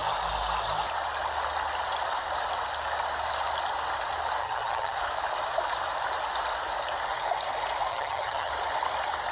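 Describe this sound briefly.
Running water of a stream flowing steadily, an even rushing with a few brief louder moments.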